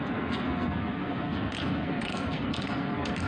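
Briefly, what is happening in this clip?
Micrometer's ratchet stop and thimble being turned to screw the spindle down.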